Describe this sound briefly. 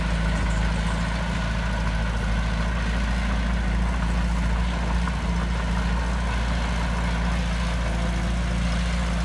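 Small Komatsu crawler bulldozer's diesel engine running steadily under load as it pushes soil with its blade.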